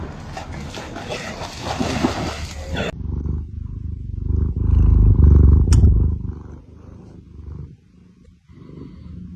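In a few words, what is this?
water splashing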